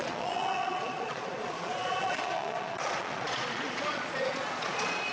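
Ice hockey rink sound during live play: a steady hiss with a few sharp clacks of sticks and puck, and faint distant voices in the arena.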